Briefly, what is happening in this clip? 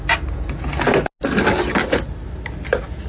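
Small plastic keychain cases, a clear plastic container and metal key rings being handled and set down while packing keychain orders: a string of quick clicks, taps and clatters.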